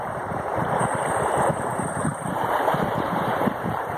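Steady wind buffeting the microphone, with small lake waves washing onto the sandy shore.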